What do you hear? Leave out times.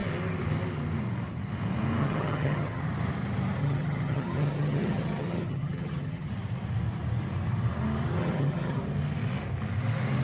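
Several demolition derby cars' engines running and revving up and down over and over, a loud, continuous mass of engine noise.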